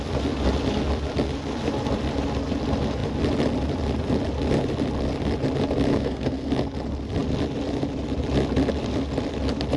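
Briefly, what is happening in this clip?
Steady wind rushing over an action camera's microphone on a road bike at speed, with the tyres crackling over a gravel path.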